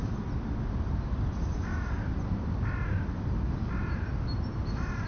the city, the country & me: february 3, 2013
Deutschland, European Union